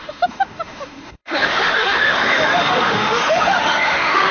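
A few short high-pitched cries, then, after a brief cut, a loud burst of studio audience laughter: many people laughing at once, ending abruptly.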